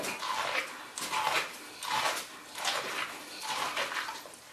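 Ear of sweet corn being eaten fast off the cob: a quick run of bites and chewing, a little more than one bite a second.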